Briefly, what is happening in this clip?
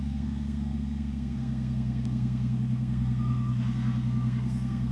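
Holden VS Commodore's 3.8-litre Ecotec V6 breathing through a Redback 2.5-inch single-muffler catback exhaust, heard at the tailpipe.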